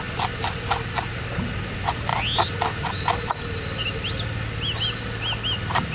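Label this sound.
knife chopping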